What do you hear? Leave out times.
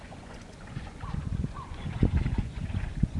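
Lake water lapping and splashing against a kayak.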